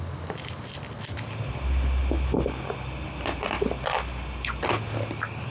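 A man sipping a frothy egg-white cocktail and tasting it: scattered small mouth clicks and lip smacks, with a faint low rumble in the middle.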